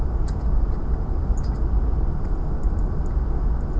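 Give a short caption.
A few faint, scattered clicks of a key turning in a turtle-shaped Chinese puzzle lock, heard over a steady low background rumble that is louder than the clicks.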